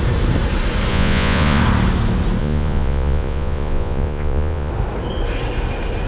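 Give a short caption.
Street traffic heard from a moving bicycle: a steady low wind rumble on the microphone under passing road traffic.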